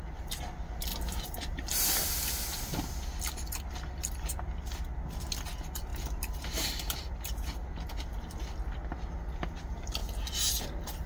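Close-up chewing and crunching of crisp salad greens, with scattered light clicks and scrapes of a plastic fork against a plastic salad container. A steady low rumble runs underneath.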